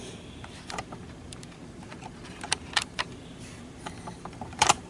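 Handling noise: a scattering of small, sharp clicks and taps as a plastic button and knitting are handled, a few close together in the middle and the loudest just before the end.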